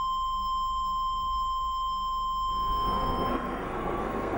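Heart-monitor flatline: one long steady beep, the sign that there is no heartbeat. It fades out about three and a half seconds in as the noise of passing road traffic rises.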